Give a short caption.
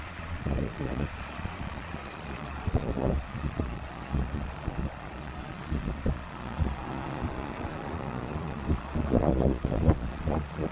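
Road traffic and a pickup truck's engine running close by.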